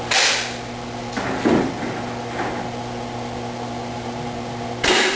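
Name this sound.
air rifle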